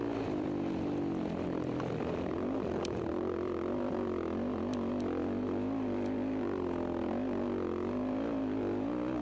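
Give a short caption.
Racing quad's engine heard from on board at speed, its revs rising and falling again and again as the rider works the throttle over rough desert track. A few sharp clicks are heard along the way.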